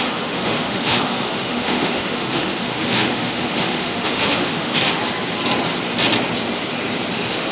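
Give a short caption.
Assembléon iFlex T2 SMT pick-and-place machine running at speed: a steady mechanical whir filled with fast clicking from the placement heads and feeders.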